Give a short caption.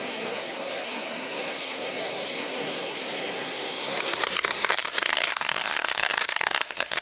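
Miracle Fireworks Eliza Elephant ground fountain.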